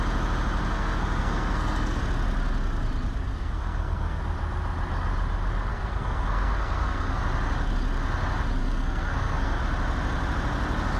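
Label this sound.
boat engine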